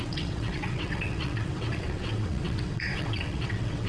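Close-miked chewing with the mouth closed: a string of small wet clicks from the mouth, with one sharper click about three seconds in.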